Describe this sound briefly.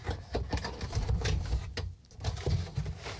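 Cardboard box being opened by hand: the flaps crackle and scrape.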